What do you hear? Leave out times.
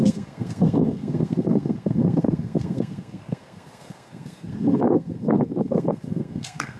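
Archery practice at rolling targets: a recurve bow being shot, with arrow sounds, amid an irregular run of knocks and thuds from discs rolling and bouncing over the mulch ground.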